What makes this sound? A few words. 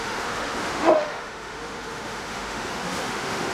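room tone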